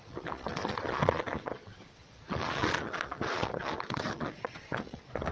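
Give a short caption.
Animals moving about in loose hay.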